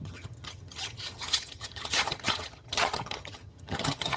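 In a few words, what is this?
card wrapper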